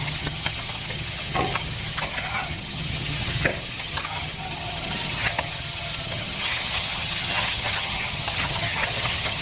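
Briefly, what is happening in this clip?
Chicken skin, meat and chillies sizzling in a hot stone-coated wok as a metal spatula stirs and tosses them, with occasional sharp scrapes and clicks of the spatula against the pan.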